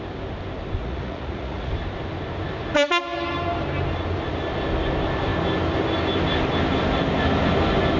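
GBRf Class 66 diesel locomotive, with its two-stroke V12 engine, pulling away under power at the head of a rake of coaches, its rumble growing louder as it passes close by. About two and a half seconds in there is a very short, sharp horn toot.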